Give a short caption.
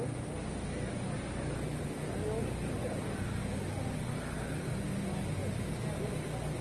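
Indistinct voices of people talking over a steady, unchanging low hum.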